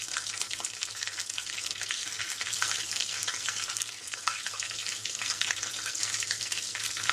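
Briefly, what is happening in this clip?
Battered tempura deep-frying in a pot of hot oil: a steady, dense sizzle and crackle of bubbling oil.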